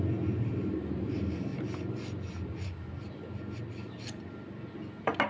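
Low rumble of a passing vehicle that fades away over several seconds, with a short clatter about five seconds in.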